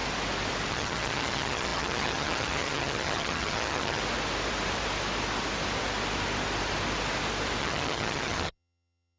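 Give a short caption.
Hiss of untuned television static, steady and even.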